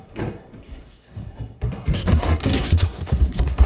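Hurried footsteps, then about two seconds in a freezer pulled open and frozen packages rummaged with loud clattering and crinkling.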